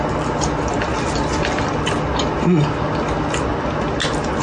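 Close-miked chewing of French fries, with faint wet mouth clicks and smacks. A short hummed "mm" comes about halfway through.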